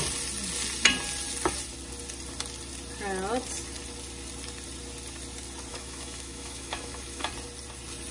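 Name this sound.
frying pan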